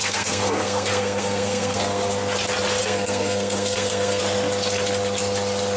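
Calf barn ambience: scattered short clicks, knocks and brief chirps from the pens over a steady low hum.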